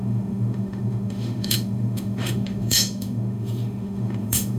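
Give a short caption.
Metal parts of a semi-automatic pistol clicking and clacking as the barrel, recoil spring and slide are fitted back together.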